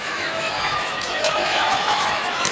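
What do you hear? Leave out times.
Arena crowd and distant shouting voices during a wrestling bout.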